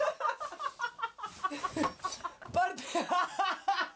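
Young people laughing hard, in short broken bursts with brief gaps between them.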